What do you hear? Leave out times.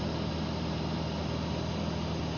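A Van's RV-6 light aircraft's piston engine and propeller running steadily in flight, heard from inside the cockpit: a constant low hum with a faint high whine.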